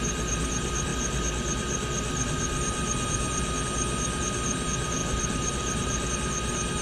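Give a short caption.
Bell helicopter's turbine engine and rotor running steadily, heard from inside the cabin: a high steady whine with a fast regular pulsing over a low rumble.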